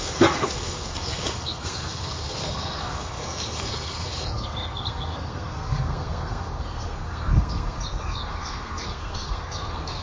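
Several small birds singing: many quick high chirps and a short rapid trill, over a steady low rumble. A dull thump comes just after the start and another about three-quarters of the way through.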